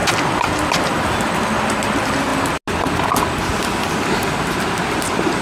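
Pestle pounding chilies and garlic in a mortar: a few sharp knocks in the first second and two more about three seconds in, over a steady outdoor background hiss.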